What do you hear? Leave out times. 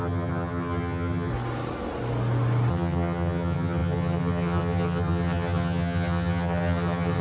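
An air-handling fan running.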